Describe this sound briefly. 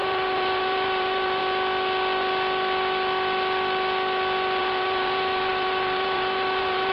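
Steady electrical hum with several fixed tones over a hiss, unchanging throughout, as heard on the audio of an analog FPV video link rather than from the aircraft's motor.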